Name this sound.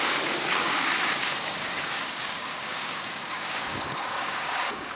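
trolleybus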